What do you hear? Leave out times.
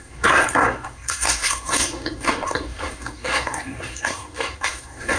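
A person eating rice and curry with loud wet chewing and lip-smacking.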